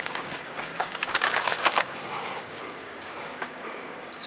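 Light clicks and rustling of clothing and gear as the rider gets off the scooter, then footsteps on the concrete, growing quieter after about two seconds.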